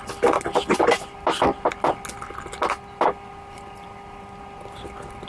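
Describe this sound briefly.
Small precision screwdriver and fingers clicking and tapping on a smartphone's plastic mid-frame while its screws are driven back in, in scattered clusters of sharp clicks.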